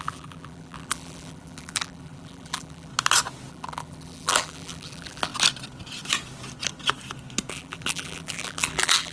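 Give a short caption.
Small paperboard box of an Apple Lightning to 3.5 mm headphone jack adapter being handled and opened by hand.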